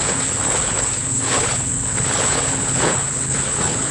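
Steady high-pitched insect chorus, with a few soft crinkles of a plastic tarp being unfolded and shaken out.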